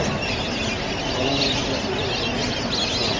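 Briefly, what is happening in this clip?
Steady rumble of a passing train.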